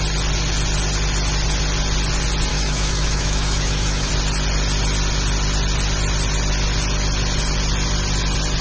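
Steady loud hiss with a low hum underneath, the noise of an old film soundtrack, with no other sound.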